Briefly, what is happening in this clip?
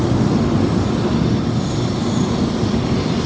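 Taiwan High Speed Rail 700T trainset pulling out of the station, its running noise growing steadily louder as it gathers speed.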